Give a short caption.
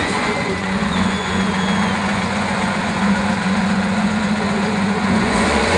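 Praga V3S trial truck's diesel engine running at low revs as the truck crawls through deep mud.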